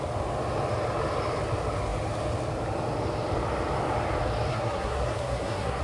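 Steady engine noise on an airport apron: a low rumble with a faint whine, growing slightly louder.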